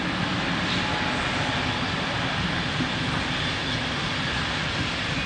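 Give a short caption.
BLS Re 420 electric locomotive hauling EW passenger coaches rolling past, a steady wheel-on-rail rumble with motor hum.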